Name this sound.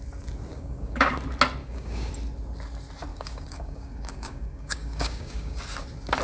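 scissors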